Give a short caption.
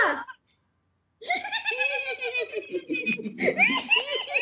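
A man and a woman laughing heartily in a deliberate laughter-yoga exercise.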